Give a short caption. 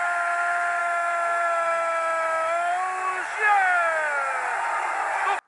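A Brazilian TV football commentator's long drawn-out "goooool" cry.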